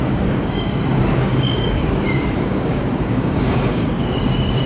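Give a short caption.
New York City Subway R142-family train moving along the platform, its wheels squealing in several high pitches that come and go over a steady, loud rumble.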